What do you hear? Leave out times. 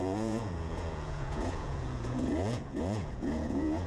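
KTM dirt bike engine under hard riding, revving up and dropping back over and over as the throttle is rolled on and off.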